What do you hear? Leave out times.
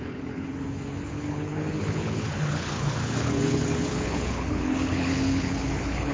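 Street traffic: cars and motorcycles passing close by, their engines rising in pitch as they pull away.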